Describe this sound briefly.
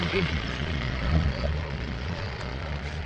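A vehicle engine running steadily, heard from inside the cab.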